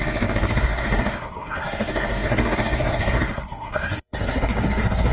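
Brother electric sewing machine stitching a seam, its motor whining over rapid needle strokes. Twice the machine slows, the whine dropping in pitch, then speeds back up.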